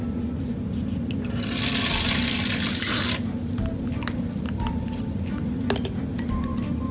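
Plastic syringe squirting liquid out in a hissing stream for about a second and a half, ending in a short, sharper spurt, followed by a few light clicks.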